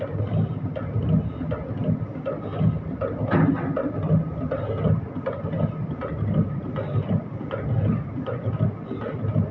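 Water-drop kadi (wire hook) making machine running, with a steady rhythmic mechanical clatter of repeated strokes and a sharp click about three seconds in.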